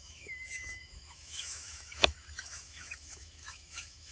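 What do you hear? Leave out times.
Outdoor ambience of birds chirping and insects calling steadily, broken by about five sharp clicks.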